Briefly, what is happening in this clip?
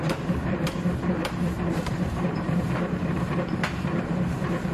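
Steady low machine hum, with sharp metal knocks at irregular intervals from hand tools striking the white-hot steel bearing-ring blank on the anvil during forging.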